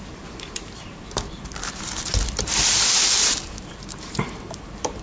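A brass clock movement being handled and turned over: scattered light metal clicks, a dull thump about two and a half seconds in as it is set down, then about a second of hissing rubbing noise.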